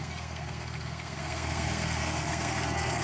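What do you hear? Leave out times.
Olive harvesting machinery, a Volentieri-Pellenc 8050 harvester worked with a Massey Ferguson 3660 GE tractor, running steadily as it passes along the olive hedgerow. A steady engine drone sits under a wide rushing noise.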